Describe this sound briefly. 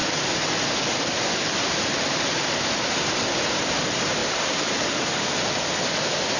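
Waterfall.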